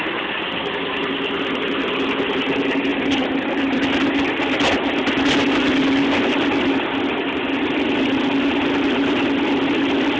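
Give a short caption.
Piston engines of a high-wing twin-engine propeller plane running steadily at idle with a low, even drone.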